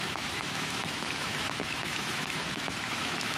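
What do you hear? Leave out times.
Raindrops falling on surfaces after rain.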